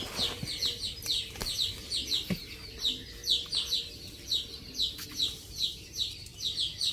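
Birds chirping: short, high, slightly falling chirps about three a second, with a faint steady hum and a few soft knocks.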